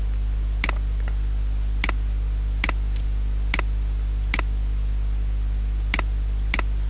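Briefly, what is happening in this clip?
Computer mouse button clicks.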